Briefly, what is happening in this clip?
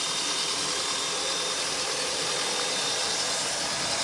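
MerCruiser 350 Magnum EFI, a fuel-injected V8 marine inboard, running steadily with no change in speed, heard up close at the open engine compartment.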